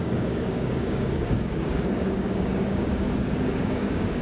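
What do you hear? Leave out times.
Car driving along a road, heard from inside the cabin.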